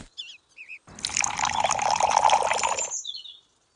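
Water poured into a small tin-can mixer drum onto cement powder, starting about a second in and lasting about two and a half seconds. A few short bird chirps come before it.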